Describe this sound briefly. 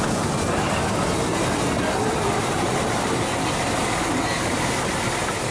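Small narrow-gauge steam train running.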